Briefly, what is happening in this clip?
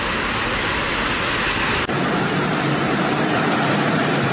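Steady rushing noise of heavy rain and floodwater.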